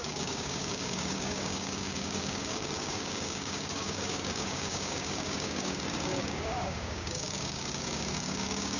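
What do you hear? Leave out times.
Small hand-built model internal-combustion engine running steadily on methanol fuel.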